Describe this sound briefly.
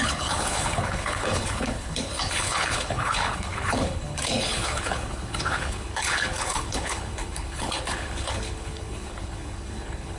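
Chilli crab being stirred in a stainless steel pan with a metal spatula.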